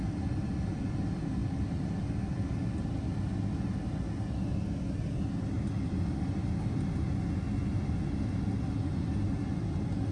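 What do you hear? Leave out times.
Steady cabin roar of a Boeing 777-200ER's Rolls-Royce Trent 800 engines and rushing airflow on final approach, heard from a window seat over the wing. It is a loud, even, low rumble.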